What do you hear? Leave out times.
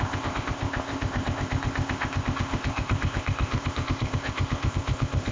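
Royal Enfield Himalayan's 411 cc single-cylinder engine running through a stainless steel Greasehouse Grunt aftermarket exhaust.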